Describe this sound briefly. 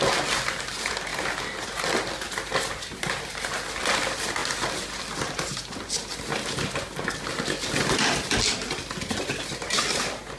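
Ferrets scrabbling over and burrowing into an empty chicken feed sack on a tiled floor: irregular rustling and crinkling of the sack, with claws skittering, coming louder in surges.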